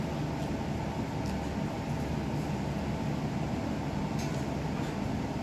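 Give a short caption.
Steady low background rumble, like machinery or traffic noise in a room, with a few faint clicks scattered through it.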